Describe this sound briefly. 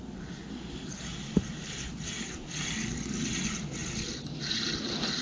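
Spinning reel being cranked to retrieve a cast, a soft steady whir broken by short pauses, with wind rumbling on the microphone.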